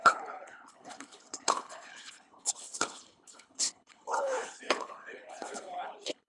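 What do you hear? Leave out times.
A pickleball rally.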